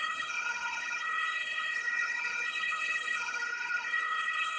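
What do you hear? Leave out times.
German two-tone emergency-vehicle siren (Martinshorn) sounding on an emergency run.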